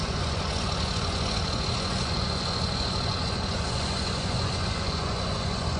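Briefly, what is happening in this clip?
Sudiro Tungga Jaya intercity coach's diesel engine running as the bus moves slowly past at close range.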